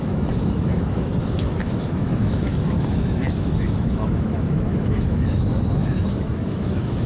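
Steady low rumble of outdoor background noise, with faint distant voices.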